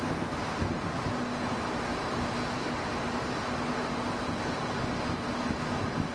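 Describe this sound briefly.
A fireworks display heard from far off: a steady, dense rumble and crackle of shells and ground fountains running together, with only a couple of slightly louder pops, over a steady low hum.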